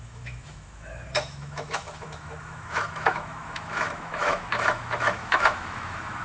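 Irregular light metallic clicks and taps of steel parts being handled on a machine vise, over a faint low steady hum.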